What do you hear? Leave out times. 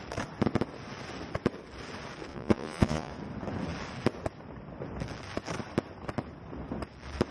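Fireworks display firing at close range.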